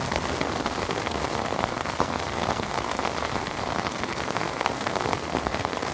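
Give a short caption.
Steady rain, a dense, even patter of drops that doesn't let up.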